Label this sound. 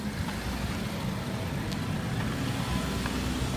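car engine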